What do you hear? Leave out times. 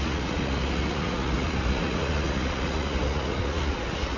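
Long freight train of mostly empty container flat wagons rolling past: a steady rumble of wheels on rail.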